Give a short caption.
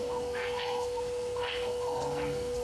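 Frogs and birds calling.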